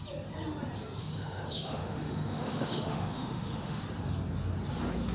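Small birds chirping outdoors: short, high, falling chirps repeated about once a second over faint background noise.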